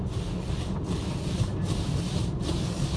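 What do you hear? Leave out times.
Automatic car wash heard from inside the car: water and foam spraying and brushes rubbing over the windshield and body over a steady low rumble.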